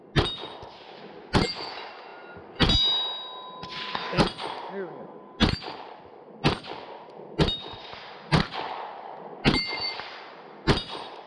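Beretta LTT 9mm pistol fired about ten times in slow, steady succession, roughly once a second, each shot followed by the clang and ring of a struck steel target.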